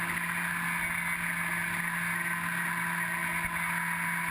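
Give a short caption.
Electric brushless motor and propeller of a Skywalker 1680 FPV plane in flight, heard from the camera on board: a steady, loud motor whine over wind noise.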